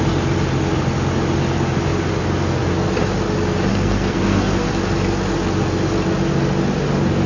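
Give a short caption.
Ford Fusion sedan starting: a short burst from the starter.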